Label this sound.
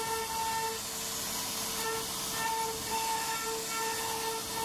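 CNC router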